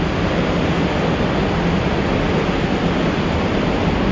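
Steady rushing noise from a moving bicycle on a wet road: airflow over the handlebar camera's microphone mixed with tyres on wet asphalt, even throughout.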